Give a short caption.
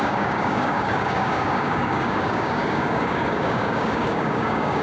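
MTR East Rail Line train running at speed, heard from inside the carriage: a steady, even rumble of wheels on rail with a faint steady hum.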